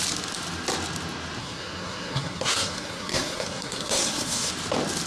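A small cardboard trading-card box being handled and torn open by hand: scattered soft taps, scrapes and rustles of cardboard, about one a second.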